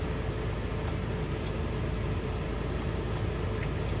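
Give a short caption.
A steady low hum inside a car, typical of the engine idling, with quiet chewing and a few sharp clicks of a utensil against a food bowl.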